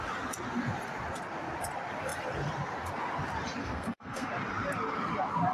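Traffic noise from cars passing on the road, with a few sharp clicks typical of a machete striking a green coconut.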